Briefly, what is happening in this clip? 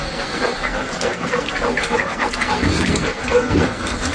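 Dogs panting close by, with scattered small clicks and scuffs.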